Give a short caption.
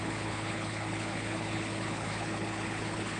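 Steady hum of running industrial machinery: several low tones held over a hiss.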